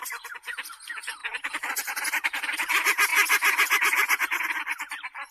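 Egyptian goose giving a long, fast run of harsh honking calls that fades out near the end.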